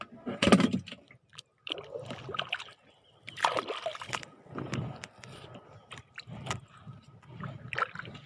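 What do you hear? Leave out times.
Sea water splashing and sloshing in irregular bursts, from waves near a reef.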